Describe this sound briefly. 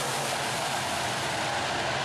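A field of Super Late Model dirt-track race cars, their V8 engines running hard together on a restart.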